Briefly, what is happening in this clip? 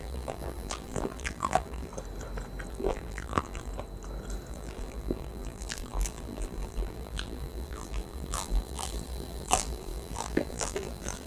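Close-miked eating sounds: chewing khanom jeen noodles in chicken curry with chicken feet and blood cubes, with irregular wet smacks, clicks and small crunches.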